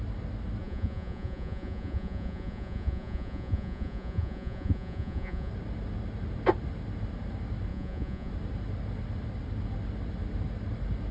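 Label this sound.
vehicle engine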